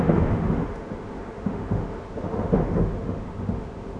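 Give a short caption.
Thunder.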